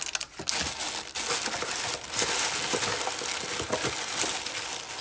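Crumpled tissue paper rustling and crinkling as hands rummage through a packed cardboard box, with small irregular knocks and clicks as items are handled.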